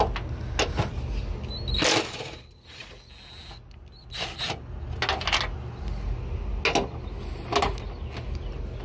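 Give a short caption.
Ratchet wrench clicking in several short bursts while backing out fender bolts, with knocks of the tool being handled.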